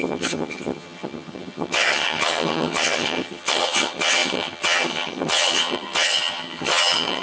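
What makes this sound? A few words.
gunshots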